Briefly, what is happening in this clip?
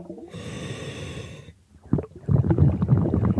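Scuba diver breathing through a regulator underwater.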